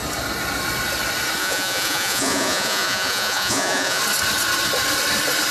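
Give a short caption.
Steam hissing from the New Zealand Railways F-class tank locomotive F13, growing louder, with a few stronger gusts.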